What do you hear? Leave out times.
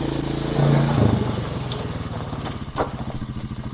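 ATV engine running as it tows a box blade past close by.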